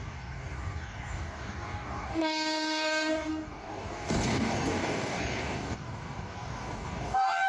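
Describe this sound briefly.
Indian Railways electric locomotive sounding its horn over the noise of an express train running through at speed.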